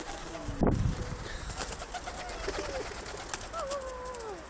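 Pigeons flapping their wings as they land and jostle on a child's hands, with one loud buffeting whoosh about a second in and a couple of sharp clicks. Two falling, whistle-like calls come in the second half.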